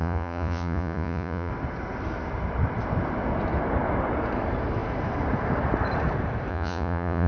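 Distant, steady rumble of the Antonov An-225's six turbofan engines as the aircraft rolls out along the runway after landing.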